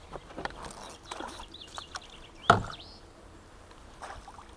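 A hooked fish splashing at the surface beside a canoe as it is played on the line, with light knocks on the boat and one loud thump about two and a half seconds in.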